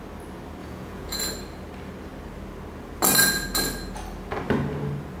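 Hard clinks and knocks of soaked trám fruits being put into a glass bowl and of plastic containers being handled and set down on a table. There are about half a dozen separate knocks, with the loudest cluster a little past halfway.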